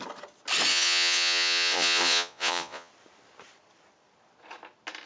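Cordless drill driving a screw into a wooden support, running steadily for about two seconds and then stopping. A few short knocks from handling come before and after it.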